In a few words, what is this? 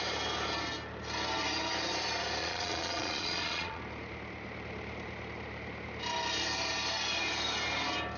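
circular saw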